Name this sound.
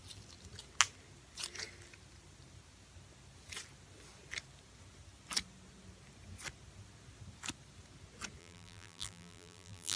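slime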